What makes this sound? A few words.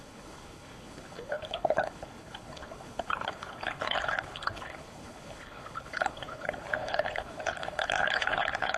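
bubbles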